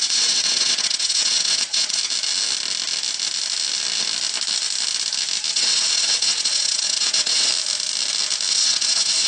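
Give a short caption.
Wire-feed (MIG) welder arc crackling steadily as a bead is laid on the Dana 44 rear axle tube.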